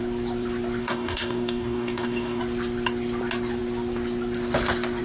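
A metal spoon clinking against a glass cup of ice cream: about eight light, separate clinks, the loudest about one and a half seconds in. A steady low hum runs underneath.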